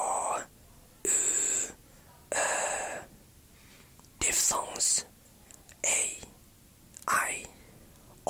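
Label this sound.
whispering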